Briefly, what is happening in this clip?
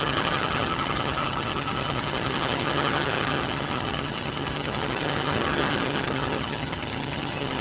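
1987 Toyota 4Runner's 22RE four-cylinder engine running at idle, freshly started after a steering box and power steering line replacement.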